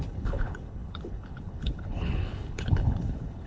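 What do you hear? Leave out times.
Handling noise from unhooking a flounder: scattered clicks and scrapes of pliers and hook against the fish's mouth.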